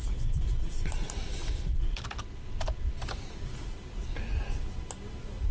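Irregular clicks and taps of typing on a computer keyboard, over a low background hum.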